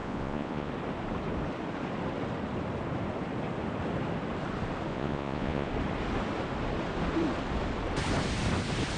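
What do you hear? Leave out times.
River rapids rushing loudly around a whitewater kayak, heard from the paddler's helmet.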